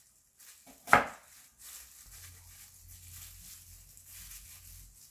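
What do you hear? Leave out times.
Kitchen knife slicing an onion on a wooden cutting board.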